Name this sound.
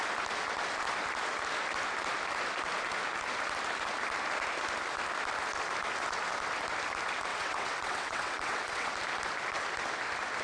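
applause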